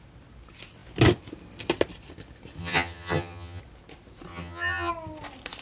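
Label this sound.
cat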